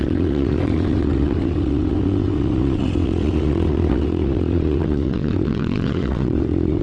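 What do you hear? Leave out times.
Dirt bike engine with an open exhaust pipe running loud under constant throttle changes, its pitch shifting up and down as the rider works the gears over a rocky trail, with the bike rattling over the stones.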